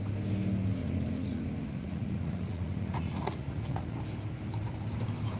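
A motor vehicle's engine running steadily with a low hum, with a couple of light knocks about three seconds in.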